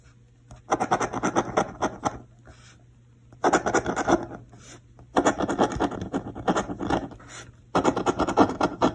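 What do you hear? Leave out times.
A coin scratching the coating off a scratch-off lottery ticket in four bouts of fast back-and-forth strokes, with short pauses between them.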